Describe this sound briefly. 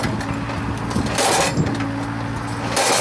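Mini excavator's engine running steadily while the Vector Model 8 post driver's 400 kg hammer drives a wooden fence post.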